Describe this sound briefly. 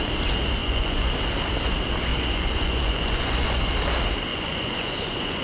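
Cicadas droning steadily in a summer forest: a constant high-pitched buzz with no breaks.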